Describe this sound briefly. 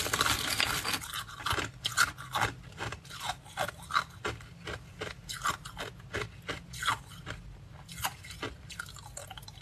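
Thin ice cubes being bitten and chewed, a quick, uneven run of sharp cracks and crunches.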